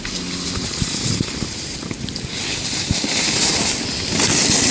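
Skis carving over chopped-up snow: a scraping hiss of the edges that grows louder as the skier comes close and cuts off suddenly near the end.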